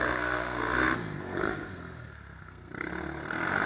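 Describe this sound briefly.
2003 Honda 400EX quad's single-cylinder four-stroke engine, fitted with a White Bros aftermarket exhaust, running under way on a dirt trail. The revs rise and fall in several throttle surges.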